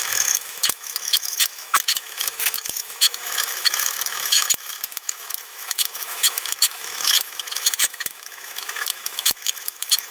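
Flat steel hand scraper taking paint off the machined mating faces of a Boxford lathe apron casting: short, irregular scraping strokes with sharp metallic clicks as the blade catches the rims of the bosses.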